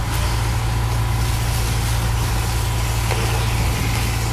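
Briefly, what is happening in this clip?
A steady engine drone, as from the pump feeding a fire hose, under the hiss of a hose nozzle spraying foam solution onto a burning car.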